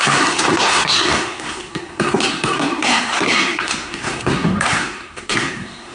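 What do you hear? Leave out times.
Clear plastic toy packaging crinkling and crackling as it is handled, with irregular clicks and taps from a hard plastic toy motorcycle being turned over and set down.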